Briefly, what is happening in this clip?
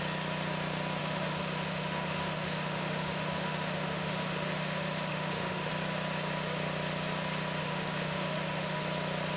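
Small gas engine on a trailer-mounted metal roll-forming machine, running steadily with an even hum.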